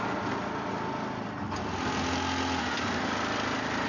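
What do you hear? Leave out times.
Small engine of a tuk-tuk (auto rickshaw) running as it drives along, heard from inside the passenger cab.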